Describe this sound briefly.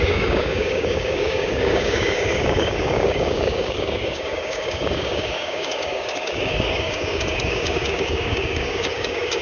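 G scale model freight train of hopper cars rolling past: wheels clicking and rattling over the track.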